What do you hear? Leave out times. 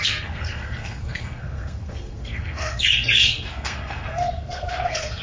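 Pet budgerigars chirping and chattering on and off.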